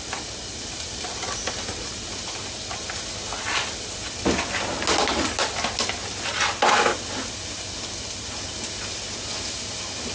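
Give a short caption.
Thinly sliced onions sizzling steadily in hot oil in a frying pan.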